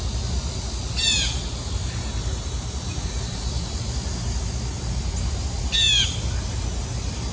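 A bird calling twice, about a second in and again about five and a half seconds in, each call a quick run of a few falling notes, over a steady low background rumble.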